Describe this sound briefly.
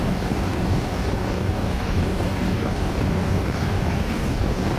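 Small multirotor drone's motors and propellers running with a steady hum, picked up by its own onboard camera.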